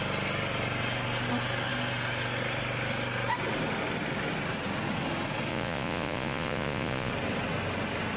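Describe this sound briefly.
Small engine of a MARKO walk-behind tiller running steadily under load, driving its belt-driven snow-blower attachment as it throws snow.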